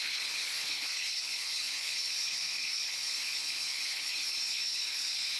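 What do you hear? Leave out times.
Cast-iron drill press table being sanded with quick, rhythmic back-and-forth strokes.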